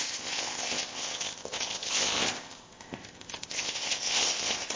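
Plastic packaging crinkling and rustling as kit parts are handled and unpacked, with louder surges about two seconds in and again near the end.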